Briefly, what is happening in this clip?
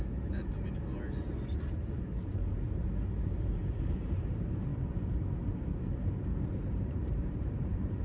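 Car engine and tyre rumble heard from inside the cabin as the car pulls away from a stop.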